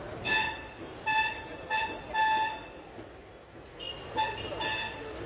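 Vehicle horn honking in short toots: four in quick succession, the last held longest, then two more near the end.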